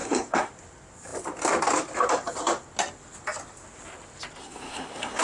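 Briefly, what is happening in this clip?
Plastic top cover of an Epson L805 printer being worked loose and lifted off: irregular clicks and knocks of plastic on plastic.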